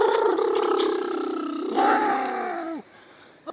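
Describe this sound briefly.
Young men's voices imitating animal calls, long drawn-out moaning cries.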